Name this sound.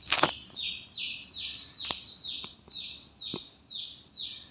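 chick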